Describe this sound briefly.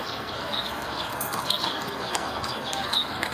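Horse's hooves clip-clopping at a walk on asphalt, a steady run of light strikes.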